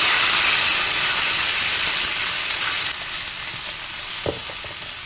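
Beef demi-glace sizzling in the hot oil of a frying pan as it is poured in, the sizzle fading steadily and dropping off about three seconds in. A single light knock about four and a half seconds in.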